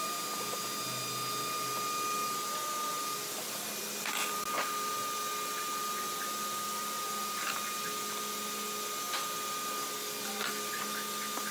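Light clicks and knocks of hand tools and pine boards being handled on a wooden workbench, a few seconds apart, over a steady faint hum with a thin high whine.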